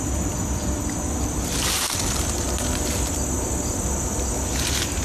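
Steady, high-pitched chorus of insects such as crickets, with a brief rustle of dry leaf litter underfoot about two seconds in and a smaller one near the end.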